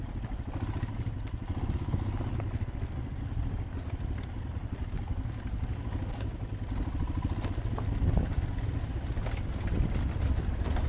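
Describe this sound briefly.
Royal Enfield motorcycle running at low speed over a rough, stony dirt track, heard from on the bike.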